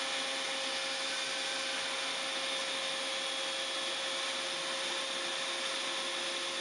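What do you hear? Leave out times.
Daewoo DNB-130R CNC horizontal boring mill running with its spindle turning: a steady motor-and-gear whine with several held tones over an even hum.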